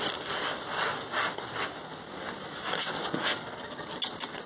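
A dog being petted: soft rustling and breathy sniffing noises every half second or so. Near the end comes a quick run of light, sharp clicks.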